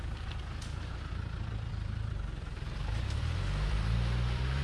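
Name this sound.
off-road vehicle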